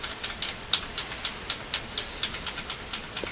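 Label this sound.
computer clicks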